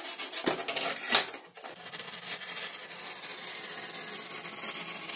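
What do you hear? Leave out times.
Hands rubbing and handling pieces of 5 mm XPS foam. The result is irregular scraping and squeaking, dotted with small clicks, and busier in a couple of stretches.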